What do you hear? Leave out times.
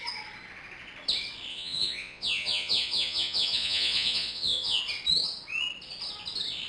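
Domestic canary singing almost without pause, in fast, high trills and rolling phrases.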